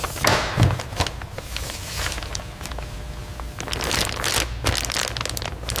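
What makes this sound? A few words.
plastic film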